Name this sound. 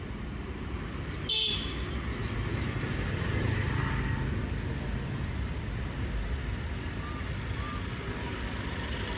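traffic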